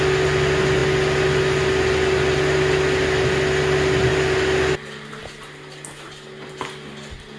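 Cooling fans of an opened-up DLP projector running with a steady hum. It cuts off abruptly about four and a half seconds in, leaving a few faint clicks.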